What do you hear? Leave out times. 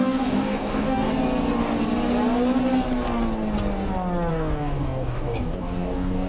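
Honda four-cylinder engines launched in a drag race, the revs climbing with a dip at a gear change.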